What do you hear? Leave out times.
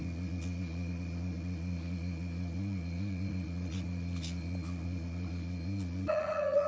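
Steady machine hum in a cow barn, even and unchanging, with a few faint clicks.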